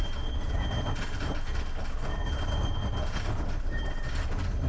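Inside a Flexity tram running along the track: a steady, heavy rumble from wheels and running gear, with a faint high whine.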